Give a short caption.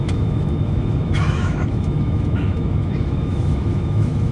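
Steady cabin hum of an Airbus A340 taxiing after landing, its engines running at low power, with several steady tones over the rumble.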